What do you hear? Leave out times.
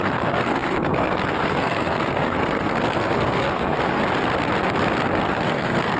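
Steady, dense rush of airflow and motor-and-propeller noise from an X8 model plane in flight, heard through the GoPro mounted on it, with wind buffeting the camera's microphone.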